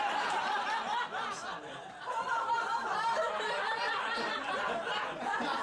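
A comedy audience laughing together after a punchline, many voices at once; the laughter dips briefly about two seconds in and then swells again.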